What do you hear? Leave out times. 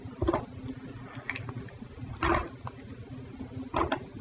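A trading-card pack wrapper being torn open and crinkled by hand, with irregular sharp snaps and rustles.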